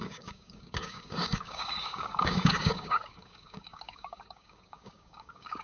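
Muffled water sloshing, gurgling and bubbling heard underwater through a camera housing, with a louder stretch of splashing from about a half to three seconds in.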